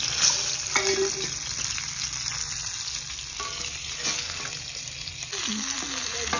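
Fish frying in hot oil in a pan: a steady sizzle, with a couple of sharp knocks about half a second and a second in.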